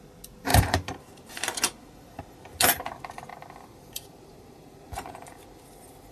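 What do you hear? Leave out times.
Small metallic clicks, knocks and clinks from tweezers and a diecast metal model plane being handled.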